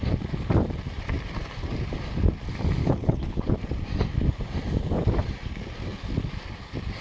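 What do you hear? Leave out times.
Wind rushing over the camera microphone of a downhill mountain bike, with the knobby tyres rolling over a loose dirt-and-gravel trail and the bike rattling and knocking over bumps.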